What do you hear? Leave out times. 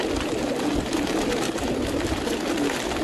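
Many racing pigeons cooing at once in stacked transport crates, a steady dense sound with no break. A few short high chirps come through now and then.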